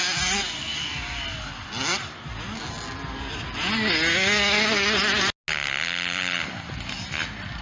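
Motocross dirt bike engines revving up and down along the track, their pitch rising and falling, loudest about four and a half seconds in. The sound drops out for a moment just after six seconds.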